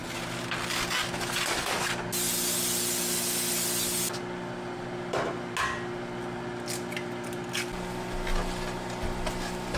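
Cooking spray hissing into a frying pan for about two seconds, followed a second later by two sharp cracks of an egg being broken on the pan's edge, over a steady low hum.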